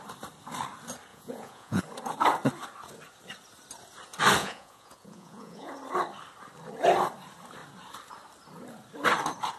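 Two dogs play-fighting, with short growls and grunts at uneven intervals and a short sharp sound about four and a half seconds in.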